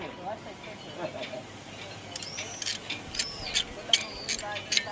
Leopld ha-Sheni St, Acre, Israel - Port
Ocean, Restorant, Port
3 May 2018